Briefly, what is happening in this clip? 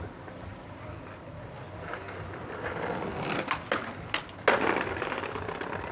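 Skateboard rolling over brick paving, with sharp clacks of the board.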